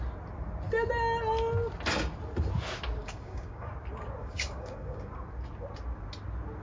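Tools being rummaged and handled in a search for a tape measure, giving a few sharp knocks; the loudest comes about one and a half seconds in. A short held pitched sound comes about half a second in.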